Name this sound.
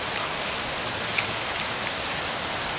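dry leaves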